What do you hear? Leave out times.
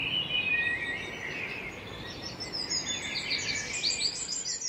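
Several songbirds singing at once, overlapping trills and chirps over a faint steady hiss, swelling and fading.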